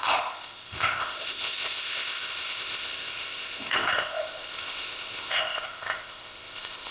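A few light clinks near the start, then diced calabresa sausage sizzling in a frying pan in its own rendered fat, a steady high hiss broken by a couple of sharp clicks.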